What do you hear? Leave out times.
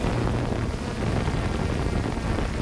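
3DR Solo quadcopter's brushless motors and propellers running in flight, heard from the drone's own camera: a steady hum under heavy rushing wind noise from the propeller wash.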